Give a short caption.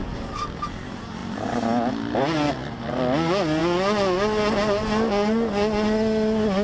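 Motocross bike engine revving hard as the bike is ridden round a dirt track, heard from an onboard camera.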